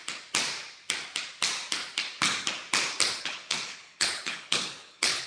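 Tap shoes striking a wooden studio floor in a fast, even run of steps, about four sharp taps a second, each ringing briefly in the room.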